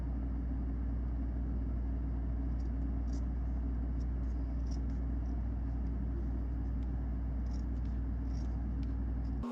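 Steady low hum with faint scratching and rustling from handling a strip of self-fusing silicone tape. Near the end the hum cuts off abruptly and a few faint steady tones take its place.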